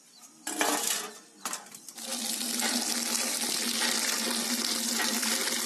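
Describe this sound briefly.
A few metal clinks and knocks.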